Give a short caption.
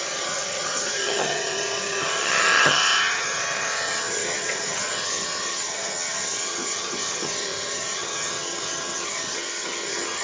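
Electric dog grooming clippers running with a steady even hum as they clip a Scottish terrier's coat.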